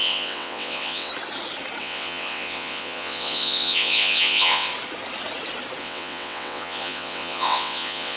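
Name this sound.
bird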